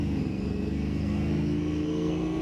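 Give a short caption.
Supercharged 1955 Chevrolet street rod's Dart Little M V8, fitted with a Dyers 8-71 blower, pulling away and accelerating through the gears of its Tremec five-speed.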